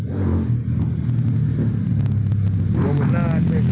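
An engine running steadily with a low drone. A short voice sounds about three seconds in.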